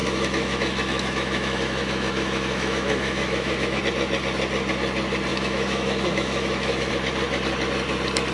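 Steady, unbroken drone of a sand-dredging boat's engine running, with one short click near the end.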